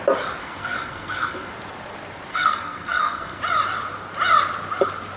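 A crow cawing repeatedly, a run of about six harsh caws coming faster through the second half. A sharp click about a third of a second in is the single loudest sound, with a softer click near the end.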